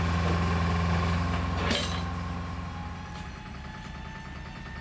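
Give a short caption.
Piling rig's diesel engine running steadily.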